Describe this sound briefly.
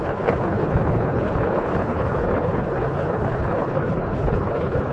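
Small waterfall cascading over rocks into a pool: a steady, unbroken rush of falling water, deep and full with little high hiss.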